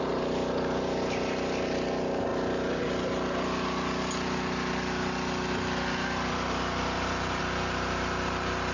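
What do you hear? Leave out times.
An engine running steadily at a constant speed, giving an even hum.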